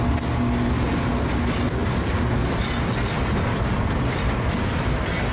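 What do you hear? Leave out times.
Double-stack intermodal freight train rolling past: the container well cars' wheels clacking over the rail joints in a steady, loud stream.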